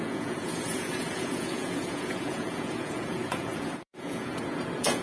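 Battered tempeh frying in hot oil in a pan: a steady sizzle with small crackles. The sound cuts out for an instant about three and a half seconds in, and a sharp click comes about a second later.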